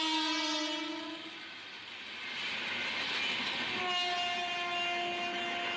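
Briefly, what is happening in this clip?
Electric locomotive's horn sounding a long, loud blast of several tones as an express train approaches at speed.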